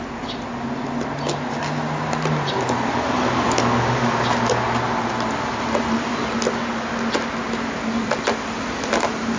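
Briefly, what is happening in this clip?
Irregular sharp clicks and crackles of a Shiba Inu chewing and pawing at a plastic drink bottle, over a steady low hum.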